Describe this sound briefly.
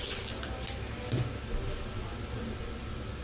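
Trading cards being handled by hand: a few light clicks and short rustles of card stock.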